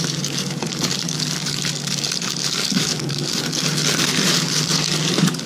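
Thin clear plastic bag crinkling and rustling as hands work it open to take out a coiled microphone cable, with many small crackles and a few louder crinkles near the end.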